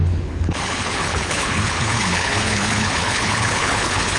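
A low hum cuts off abruptly under a second in and gives way to a steady splashing hiss of water from a row of fountain spouts pouring into a pool.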